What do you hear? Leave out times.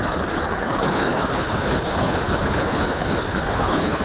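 Wind rushing over an RC glider's onboard camera in flight: a steady rush of airflow, with faint high whistles that rise and fall in pitch now and then.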